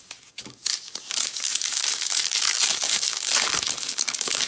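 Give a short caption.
Foil wrapper of a Donruss basketball fat pack torn open and crinkled by hand.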